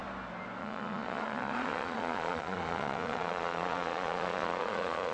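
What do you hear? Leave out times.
Lifted Jeep on tractor tires running hard through a mud pit. Its engine revs, with the pitch wavering up and down as the tires spin and sling mud.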